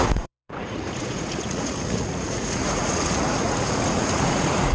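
Steady wash of ocean surf with wind noise on an action-camera microphone, broken twice by brief gaps of silence, about half a second in and at the end.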